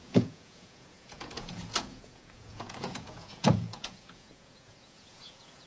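Cardboard package being handled and set down against a door: a few sharp thuds and knocks, the first the loudest, with cardboard and paper rustling between them.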